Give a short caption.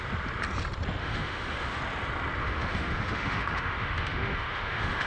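Wind buffeting the microphone on a moving bicycle, a steady low rumble with scattered faint ticks and rattles.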